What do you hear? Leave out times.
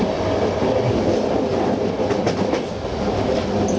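Passenger train coaches running along the track: a steady loud rumble of wheels on rails, with the clickety-clack of the wheels passing over rail joints.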